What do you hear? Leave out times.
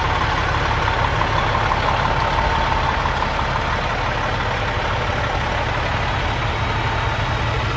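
2007 Freightliner truck's Detroit Series 60 inline-six diesel engine idling steadily, with a deep, even low rumble.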